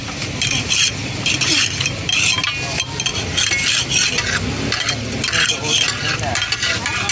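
Dal frying in oil on a large flat tawa griddle, sizzling steadily, while metal spatulas scrape and clatter across the griddle in quick, irregular strokes.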